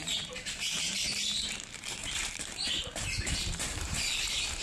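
Clear plastic wrap crinkling and rustling in irregular bursts as it is peeled by hand off a small metal part.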